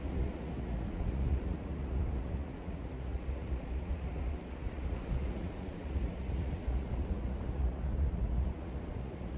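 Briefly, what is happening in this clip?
Small surf waves breaking and washing up the sand in a steady wash, with wind buffeting the microphone as a low rumble.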